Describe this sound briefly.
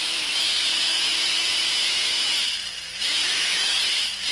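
Traxxas Nitro Stampede RC truck's small 3.3 nitro engine running hard and revving as the truck drives through snow, its pitch rising and falling.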